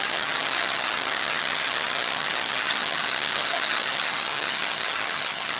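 Steady rain falling, an even hiss with no breaks.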